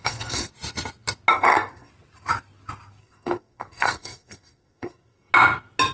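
Fingers rubbing butter around the inside of a fluted metal cake tin, with light scrapes and clicks as the tin is handled, and two louder ringing clinks of the tin about five and a half seconds in.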